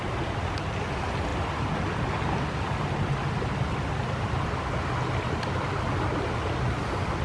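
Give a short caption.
Steady rushing of the Flint River running high in flood, an even, unbroken water noise.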